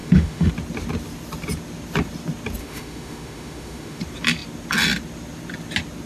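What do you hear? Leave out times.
Scattered clicks and knocks of a Hemmotop 54-inch phone tripod being handled as its legs are spread open and it is stood on a table.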